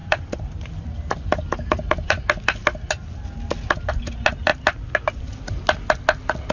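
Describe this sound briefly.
Meat cleaver chopping rapidly on a round wooden chopping block, mincing a soft grey mash.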